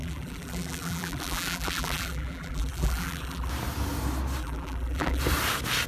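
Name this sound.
wiping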